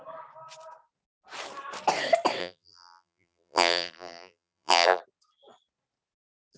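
A person clearing their throat and coughing: three loud bursts about a second apart, the first the longest.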